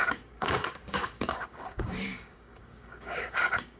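Fingerboard tail popping and deck and wheels clacking on a wooden counter: a quick series of sharp clicks in the first second and a half and more near the end, with a breath about midway.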